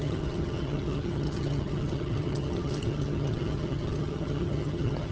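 A steady low machine hum from kitchen equipment running in the background. Near the end there is a short scrape as a ceramic bowl is lifted off a plastic cutting board.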